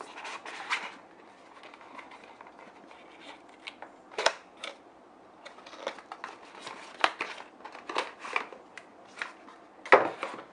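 Cardboard watch packaging handled by hand: the white box and its inner card tray slide, rub and tap in irregular clicks and rustles, with a few sharper knocks, the loudest near the end.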